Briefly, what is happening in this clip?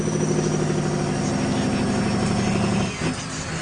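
Straight-piped Caterpillar diesel in a Kenworth W900L, heard from inside the cab, pulling hard through the gears.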